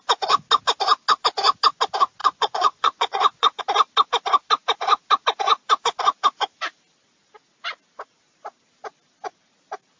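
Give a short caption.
Partridge calling: long runs of rapid, loud clucking notes.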